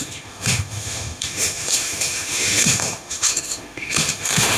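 A bamboo stick digging into soil and dry leaf litter at the base of a bamboo shoot: irregular sharp scrapes and knocks, about eight in all, with rustling between them.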